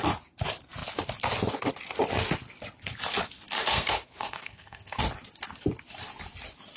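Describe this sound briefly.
Plastic wrapping and packing tape crinkling and tearing as a parcel is pulled open by hand, in quick irregular crackles and rips.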